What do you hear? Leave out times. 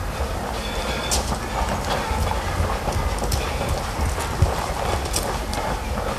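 Footsteps on stone ground and stone steps: scattered, irregular knocks.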